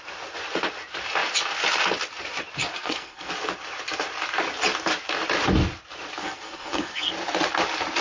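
Plastic bubble wrap crinkling and crackling in irregular bursts as it is pulled and unwrapped by hand, with one dull thump a little past halfway.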